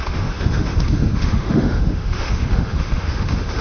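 Giant Reign mountain bike ridden fast down a dirt trail: wind rumbling on the microphone, tyres rolling over dirt, and the chain and frame rattling and knocking steadily over the bumps.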